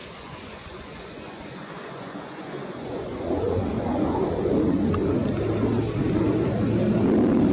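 Mirage 2000-5 fighter's single SNECMA M53-P2 turbofan heard in flight during a display manoeuvre: a jet rumble that swells from about two and a half seconds in and is loudest near the end.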